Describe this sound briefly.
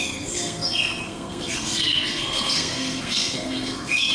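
Small birds chirping: many short, high chirps throughout, with a few quick clicking trills.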